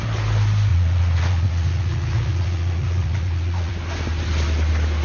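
Small boat's engine running steadily under way, its note dropping lower about three and a half seconds in, with wind on the microphone and the rush of choppy water.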